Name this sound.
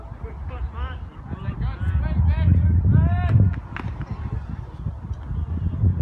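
goose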